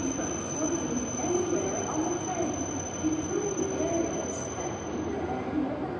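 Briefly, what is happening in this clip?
Hokuriku Shinkansen train pulling in alongside the platform and slowing to a stop.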